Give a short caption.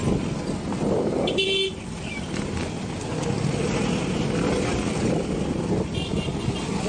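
Busy market-street traffic: motorcycles, tricycle taxis and cars running past, with background voices.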